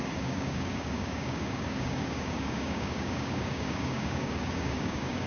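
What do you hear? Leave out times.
Airbus A380's four jet engines heard from far below as the airliner passes high overhead: steady, unbroken jet noise with most of its weight low down.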